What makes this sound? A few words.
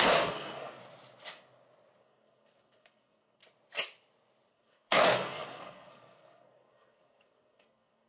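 gunshot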